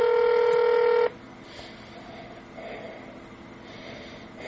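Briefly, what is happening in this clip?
Telephone ringback tone heard over the phone line.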